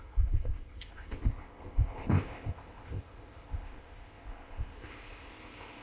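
A dog panting inside a car's cabin during an automatic car wash, over the wash's steady low rumble and irregular low thuds. A louder knock comes about two and a half seconds in, and a faint hiss of spraying water begins near the end.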